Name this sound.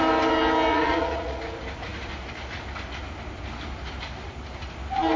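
train horn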